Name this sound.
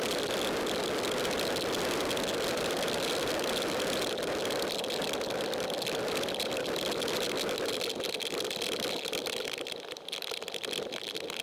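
motorcycle ride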